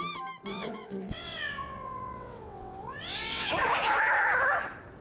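Meowing: a few quick high meows, then one long meow that falls and rises in pitch, followed by a loud, harsh, noisy yowl.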